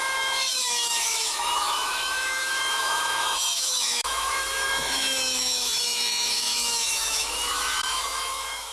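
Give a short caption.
Electric hand planer set to its full 2 mm depth of cut, shaving a scarf bevel into plywood sheets.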